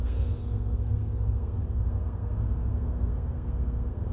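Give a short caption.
Steady low rumble and hum in the background.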